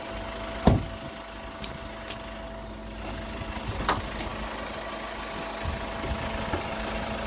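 Hyundai Grand Starex's turbocharged engine idling with a steady whistling tone over its rumble, a whistle blamed variously on the turbo, the alternator or the A/C compressor. There is a sharp knock about half a second in and clicks about three and a half seconds in as the bonnet is released and raised.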